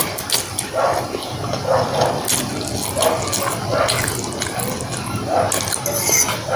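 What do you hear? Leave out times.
A person eating pancit canton noodles: sucking in dangling strands and chewing, with a run of small wet mouth clicks and smacks.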